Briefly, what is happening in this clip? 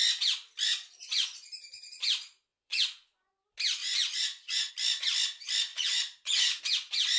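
Parrot squawking.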